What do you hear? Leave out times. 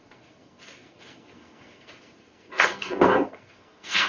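Tools and small parts being handled on a workbench.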